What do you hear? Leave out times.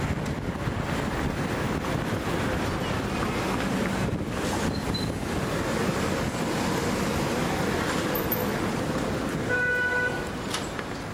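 City street traffic noise.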